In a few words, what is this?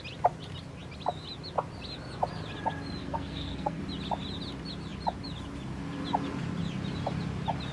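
chicken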